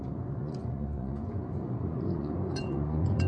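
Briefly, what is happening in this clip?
Metal spoon clinking and scraping against a ceramic bowl of rice: a string of sharp clinks, a few of them ringing briefly, over a steady low background hum.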